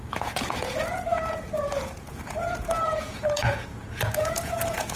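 Slime being stirred with a plastic spatula in a plastic bowl: soft sticky squelches with sharp clicks of the spatula against the bowl, the slime just mixed with borax activator. A faint wavering tone comes and goes underneath.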